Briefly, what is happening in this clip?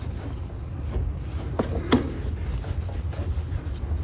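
Tubing cutter being turned around a copper refrigerant line to cut it, a faint scratching and rubbing.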